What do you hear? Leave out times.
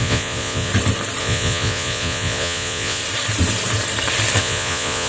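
Chopped garlic sizzling steadily in hot oil in a stainless steel frying pan.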